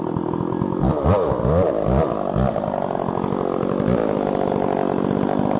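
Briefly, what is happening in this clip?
Gasoline chainsaw cutting into a big poplar during felling.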